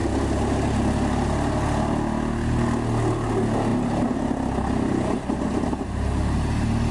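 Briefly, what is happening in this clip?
Large industrial wood chipper's diesel engine running under load while logs and brush are fed into it, with a steady machine noise.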